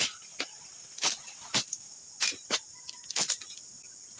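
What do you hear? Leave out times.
A dodos (long-poled palm chisel) chopping into the frond bases of a low oil palm.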